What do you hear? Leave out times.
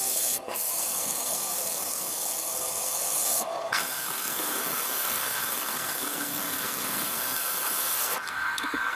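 XPhotonics X1 Pro 700 W fiber laser welder, wire-fed with nitrogen gas, welding 6 mm mild steel plate.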